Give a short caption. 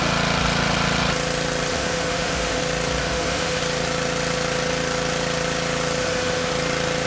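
Gas-engine pressure washer running steadily, with the hiss of its spray wand hitting the truck.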